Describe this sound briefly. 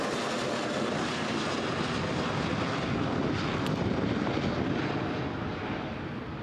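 Boeing 737-800's CFM56 turbofan engines at climb power as the jet passes overhead after takeoff.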